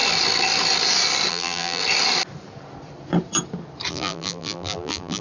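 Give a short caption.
Six sharp metal knocks in quick succession.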